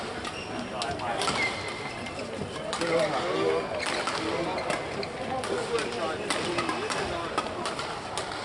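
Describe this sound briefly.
Badminton rally: rackets striking a shuttlecock back and forth, a series of short sharp hits, over the murmur of spectators' chatter in the hall.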